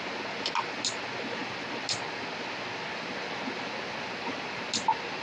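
Computer mouse clicks over near-silent room hiss: about seven short, sharp clicks, some in quick pairs like double-clicks.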